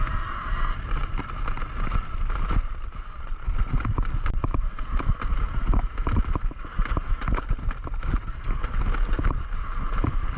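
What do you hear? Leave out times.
Talaria Sting electric dirt bike riding over a rough dirt trail: a steady motor and drivetrain whine, with constant rattles and knocks as the bike goes over bumps, and wind rumbling on the microphone.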